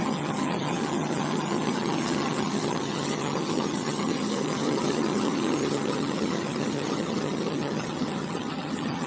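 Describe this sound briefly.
Crawler rice combine harvester running steadily as it cuts and threshes standing rice: a continuous, loud drone of engine and machinery with no breaks.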